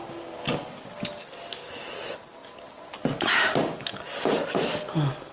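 Close-up eating and food-handling sounds: a metal spoon scraping and clicking through rice and sambal, and meat being pulled from a grilled goat leg by hand, with a louder run of scraping about three and a half seconds in.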